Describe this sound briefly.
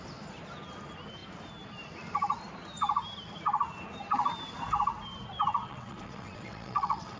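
A barbet calling.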